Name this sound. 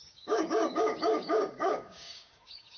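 dog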